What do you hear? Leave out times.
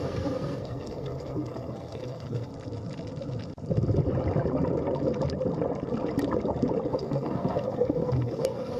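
Scuba diver breathing underwater through a regulator.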